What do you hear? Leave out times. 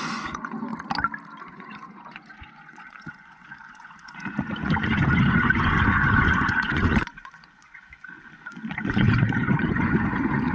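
A scuba diver's regulator breathing underwater.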